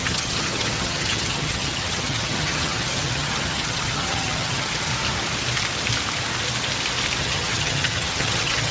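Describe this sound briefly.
Heavy downpour hissing steadily on grass, leaves and pavement.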